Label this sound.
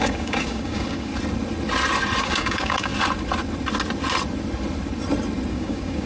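coffee grinder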